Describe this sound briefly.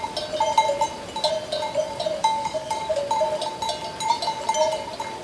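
Sheep bells clanking continuously in an uneven, jangling rhythm.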